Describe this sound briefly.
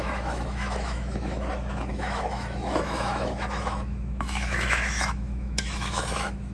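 A spatula stirring heavy cream into a thick tomato gravy, scraping against the bottom and sides of a large pan in uneven strokes.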